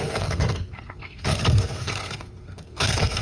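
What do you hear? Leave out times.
Savanna monitor tearing at a hornworm and scrabbling with its claws over loose bark-and-soil substrate: irregular bursts of scraping and rustling with short pauses between.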